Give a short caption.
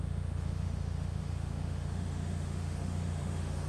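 Lancer Evolution VIII MR's G-Force complete engine, a turbocharged 4G63 inline-four, idling steadily. The idle note grows a little fuller toward the rear of the car, by the exhaust.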